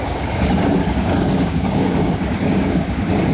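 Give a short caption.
Thameslink Class 700 electric trains running through the station. First a loud passage with a rapid, even clatter of wheels over the rail joints, which eases off.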